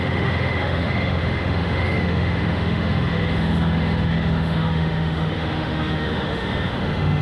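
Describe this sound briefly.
Interior sound of a Mercedes-Benz OF-1519 front-engined city bus under way, its diesel engine note stepping up and down as the bus speeds up and eases off, with a steady high whine over the top.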